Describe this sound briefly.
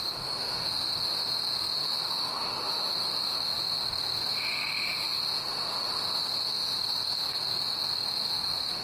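A chorus of frogs and insects: a steady high-pitched trill.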